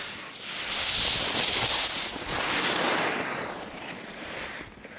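Skis sliding and scraping over packed snow on a downhill run, with wind rushing over the microphone. The hiss swells loud from about a second in until past three seconds, then eases off.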